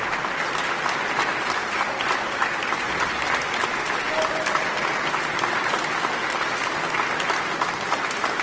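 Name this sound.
applause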